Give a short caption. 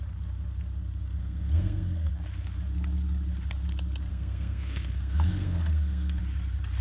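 Jeep Grand Cherokee WJ engine running at low revs while crawling over rocks, the throttle rising and falling. Scattered knocks and scrapes of the tyres and underbody on stone.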